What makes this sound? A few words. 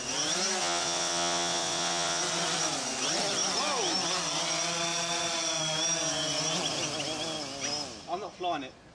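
drone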